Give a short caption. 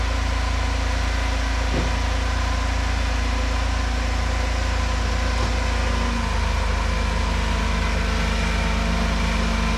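A vehicle engine idling steadily.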